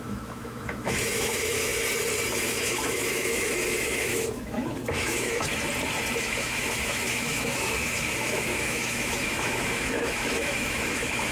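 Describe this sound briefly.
Water running steadily from a bathroom tap.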